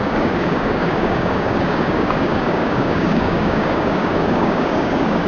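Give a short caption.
Shallow mountain freestone stream running over rocks in riffles: a steady rushing of water.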